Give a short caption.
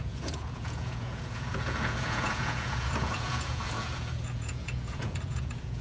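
Small metal clicks and clinks of parts and hand tools being handled at the engine.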